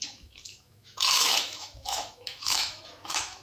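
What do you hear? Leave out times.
Close-miked eating with the mouth: chewing with a run of sharp, crackling crunches.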